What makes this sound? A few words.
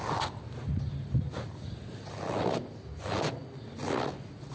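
scraper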